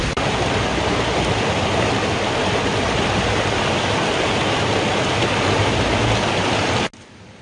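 Rushing mountain river flowing over rocks: a steady, even water noise that cuts off abruptly about seven seconds in.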